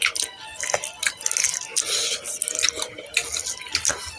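A person eating rice and smoked chicken by hand: close chewing with irregular wet clicks and smacks, the sharpest one about four seconds in.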